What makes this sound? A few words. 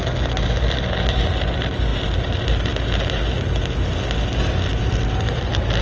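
welding arc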